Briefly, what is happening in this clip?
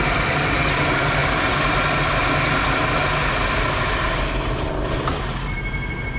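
Electric shop coffee grinder with a large funnel hopper running steadily as it grinds coffee beans to powder.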